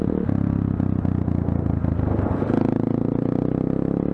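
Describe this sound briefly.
Motorcycle engine running as the bike rides along, its pitch climbing and dropping several times as it speeds up and eases off. A few short bursts of rushing noise sound over it.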